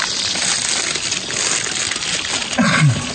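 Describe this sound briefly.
Crinkling and rustling as something is handled, with scattered light knocks over a steady hiss.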